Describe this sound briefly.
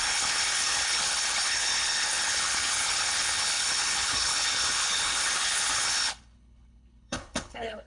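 Cordless drill with a small paint-mixing attachment running at high speed, stirring a bucket of thick glaze.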